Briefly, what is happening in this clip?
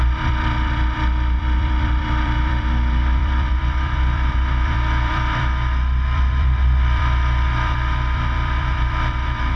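Radio-controlled helicopter's motor and rotor running steadily in flight, heard from the camera mounted on it: a steady whine over a low drone.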